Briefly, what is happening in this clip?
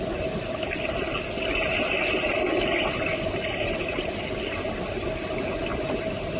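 Moving creek water heard underwater: a steady, muffled rush of flowing water and bubbles.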